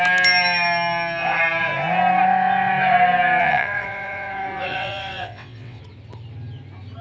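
A rooster crowing: one long, loud crow of nearly four seconds, then a short call about four and a half seconds in.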